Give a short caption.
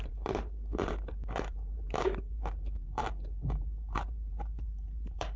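Close-up bites and chewing of a chunk of dry Turkestan clay.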